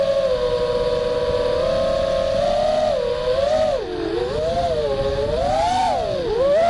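Quadcopter's brushless motors and propellers whining. The pitch holds fairly steady at first, then from about two and a half seconds in rises and falls again and again as the throttle is worked through banking turns.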